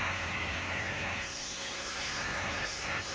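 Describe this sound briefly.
Firewood saw with a rotating paddle feed wheel running.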